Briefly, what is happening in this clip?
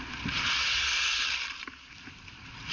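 Snowboard or ski edges hissing and scraping across packed snow on a fast downhill run, swelling and fading with each turn, over a low wind rumble on the microphone.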